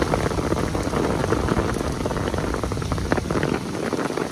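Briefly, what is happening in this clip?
Heavy downpour.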